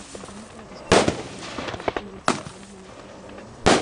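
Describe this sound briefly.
Panda Feuerwerk 'Phosphor' aerial firework firing shot after shot of large bouquet bursts.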